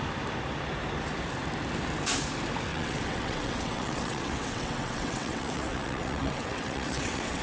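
Low, steady rumble of idling diesel truck engines, with a single sharp click about two seconds in.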